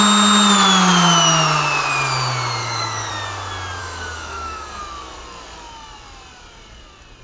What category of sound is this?
Sound effects > Objects / House appliances